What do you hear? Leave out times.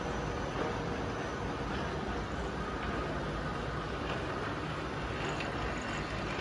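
Small continuous biomass carbonization furnace running: a steady machinery drone from its electric motors, gear drives and blower fan.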